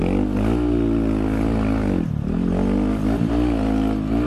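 Honda Grom's 125 cc single-cylinder four-stroke engine revving up and down over a rocky dirt trail, its pitch rising and falling with the throttle and dropping sharply about two seconds in.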